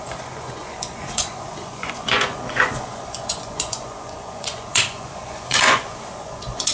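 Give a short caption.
Plastic K'nex rods and connectors clicking and tapping as they are handled and pushed together, in faint, irregularly spaced clicks.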